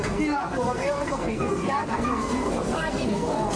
bratislava, market at zilinska street - market atmosphere VI